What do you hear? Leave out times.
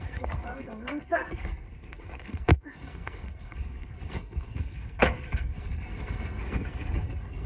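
Wind buffeting an action camera's microphone as a low, steady rumble. Irregular knocks and clicks come from the camera being handled and bumped as it moves, with a brief murmured voice now and then.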